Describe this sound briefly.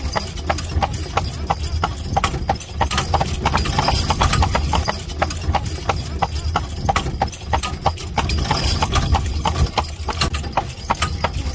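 A carriage horse's hooves clip-clopping in a steady rhythm on a paved road, over a steady low rumble.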